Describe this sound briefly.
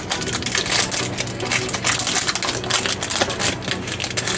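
Foil-lined plastic snack-cake wrapper being torn open and peeled back by hand, with dense, irregular crinkling and crackling.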